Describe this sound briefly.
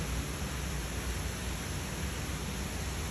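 Steady hissing background noise with a low rumble underneath, unchanging throughout.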